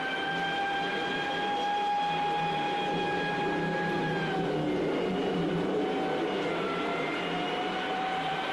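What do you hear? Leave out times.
Film soundtrack of a night-time ring-road traffic jam.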